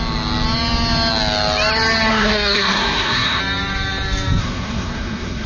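OS model-aircraft engine of an RC P-51 Mustang running at high revs in a pass overhead. It grows louder, and its pitch falls as the plane goes by about two seconds in.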